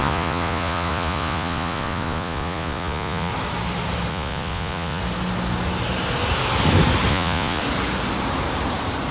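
Road traffic on wet tarmac: a car passes close at the start with a hiss of tyres, then steady traffic noise with engines humming, and another vehicle passes about six and a half seconds in.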